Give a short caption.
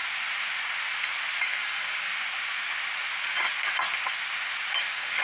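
Cat eating from a stainless steel bowl.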